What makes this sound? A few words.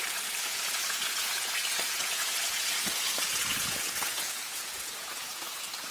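stream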